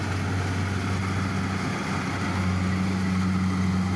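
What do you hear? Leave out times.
Kubota tracked rice combine harvester running steadily while it cuts and threshes rice: a steady low diesel engine hum under a dense whirring machinery noise.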